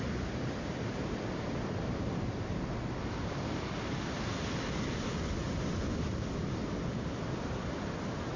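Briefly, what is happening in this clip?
Small surf breaking and washing up a sandy beach, in slow swells, with some wind.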